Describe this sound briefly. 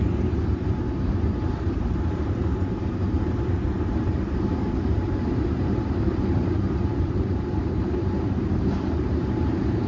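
Jet airliner's engines at takeoff thrust heard from inside the cabin: a loud, steady rumble with a constant whine above it through the takeoff roll and climb-out.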